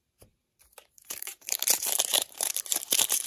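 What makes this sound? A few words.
foil wrapper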